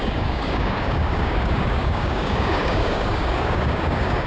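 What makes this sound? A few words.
ocean waves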